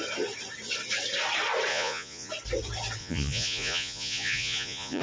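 Homemade liquid dishwashing soap being stirred in a plastic basin with a plastic stick: irregular swishing and sloshing of the thick liquid, with a few soft low thuds.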